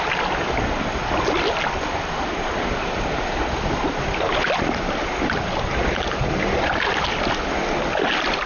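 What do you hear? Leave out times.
A person wading through a shallow, rocky river.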